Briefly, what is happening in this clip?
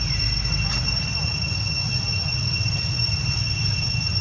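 Steady high-pitched drone of insects in the forest, two unbroken tones, over a low steady rumble.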